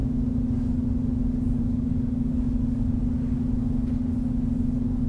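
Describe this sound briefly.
A steady low electrical hum on the recording, one unchanging tone over a faint background hiss, with a few faint clicks.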